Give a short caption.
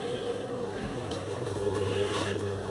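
A kitchen fan running with a steady hum.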